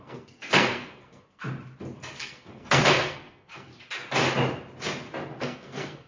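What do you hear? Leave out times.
Wooden ceiling being demolished.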